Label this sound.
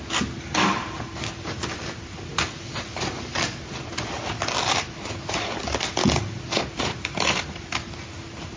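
scissors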